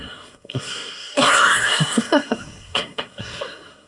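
A person coughing and spluttering after a sip of neat cherry brandy: a hoarse vocal cry about one and a half seconds in, then several short sharp coughs.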